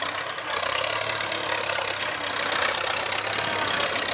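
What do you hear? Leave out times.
Diesel engine of a tractor-mounted log grapple loader running steadily with a knocking clatter while the machine drives and lifts rubberwood logs.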